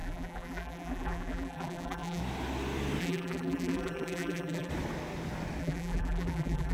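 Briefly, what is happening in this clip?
Road traffic: cars passing close by on a street.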